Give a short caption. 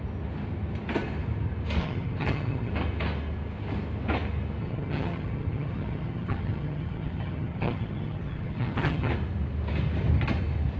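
An empty rake of passenger coaches rolling slowly along the track, its wheels clicking irregularly over the rail joints over a steady low rumble.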